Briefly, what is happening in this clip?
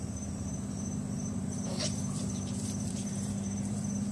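Insect chorus of steady high-pitched trilling in two pitches, one finely pulsing, over a steady low hum, with a few faint scattered clicks.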